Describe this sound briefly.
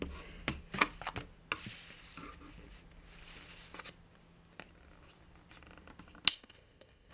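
Paper and small craft tools handled on a work table: scattered sharp taps and clicks with short bursts of paper rubbing and rustling.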